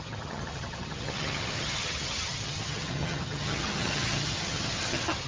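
Steady rushing noise with a single low thump a little past halfway.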